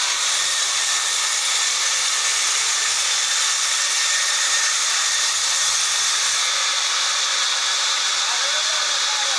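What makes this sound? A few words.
band saw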